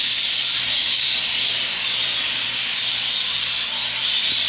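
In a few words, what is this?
budgerigar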